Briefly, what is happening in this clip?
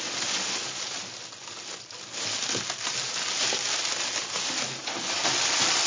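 Plastic sheeting crinkling and rustling as it is handled, in irregular swells that come and go.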